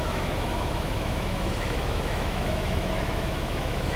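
Steady outdoor street noise with a constant low rumble.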